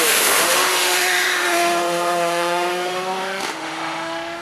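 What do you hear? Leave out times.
Rally car engine running at high revs on a loose gravel stage, with tyre and gravel noise.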